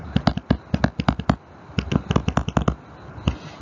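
Quick clicks and taps of a stylus on a tablet screen while handwriting, in two rapid clusters with a single tap near the end.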